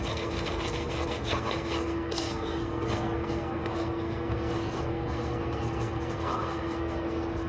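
Mechanical pencil scratching on paper in quick, repeated strokes while a house is drawn, over a steady low hum.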